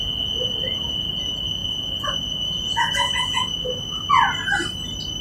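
Electric multiple unit's traction motors whining in a steady high tone over a low running rumble, the pitch starting to fall near the end as the train slows.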